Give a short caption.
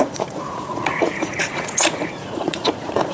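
Close-miked eating of spicy instant noodles: chewing with a steady run of wet mouth clicks and smacks, and several louder slurps of noodles.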